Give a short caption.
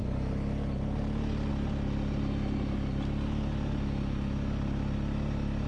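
A small gasoline engine running steadily.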